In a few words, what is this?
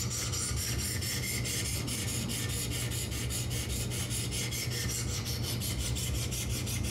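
knife sharpener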